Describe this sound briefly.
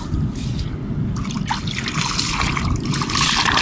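Shallow water trickling and splashing as hands and a wooden stick work in it, in several irregular surges, over a steady low rumble.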